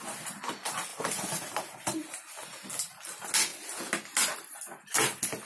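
Scissors cutting the toy's cardboard and plastic packaging: soft rustles and clicks, then three sharp snips about a second apart in the second half.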